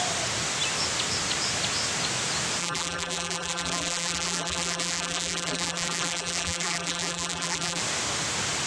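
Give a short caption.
Steady rush of a small waterfall pouring into a rock pool.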